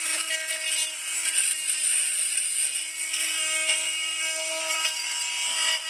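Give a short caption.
Harbor Freight Chicago oscillating multi-tool running with a steady high buzz, its vibrating scraper blade rasping old wax-moth-damaged comb off a wooden beehive frame.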